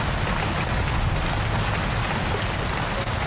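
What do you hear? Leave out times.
Sliced onions frying in hot oil.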